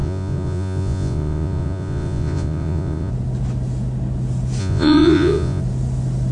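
Steady low hum inside a car, with one short wordless vocal sound from a woman about five seconds in.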